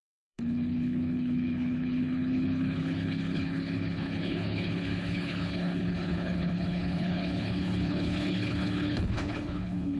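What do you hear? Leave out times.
Engines of a convoy of heavy trucks and cars running steadily as they drive across the desert.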